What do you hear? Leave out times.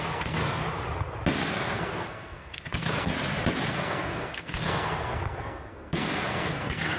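Fireworks display.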